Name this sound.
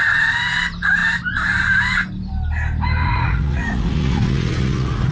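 rooster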